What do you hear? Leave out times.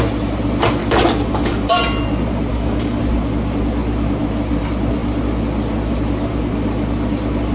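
Knocks and clinks of plantains and a kitchen knife being set down on a ceramic plate.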